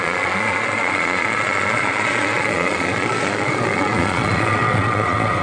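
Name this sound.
electric motor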